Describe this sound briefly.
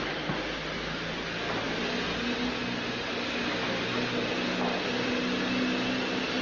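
Lifted Jeep's engine running steadily at low speed as it crawls forward, its pitch stepping slightly up and down.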